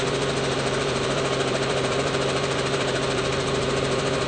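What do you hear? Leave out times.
Light helicopter's engine and rotor running steadily on the ground, heard from inside the cabin as an even, unchanging drone with a steady hum.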